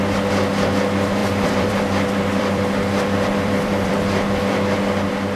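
Steady low hum with hiss: room tone from a running appliance such as a fan, fading a little near the end.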